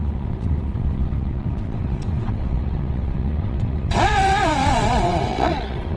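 A steady low engine-like rumble with a few faint taps. About four seconds in comes a loud hiss carrying a wavering, whistle-like squeal that lasts under two seconds, then cuts off.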